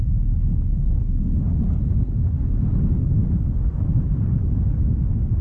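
Wind buffeting the microphone of a mountain biker's action camera at downhill speed: a loud, steady low rumble.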